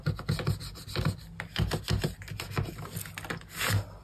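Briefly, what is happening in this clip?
Scratch-off coating being scraped off the circles of a paper savings-challenge card.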